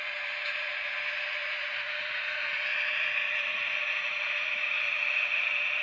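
Märklin HO model train running along the track: a steady mechanical whir of the locomotive's motor and the wagons' wheels rolling over the rails, with a steady whine underneath, growing a little louder.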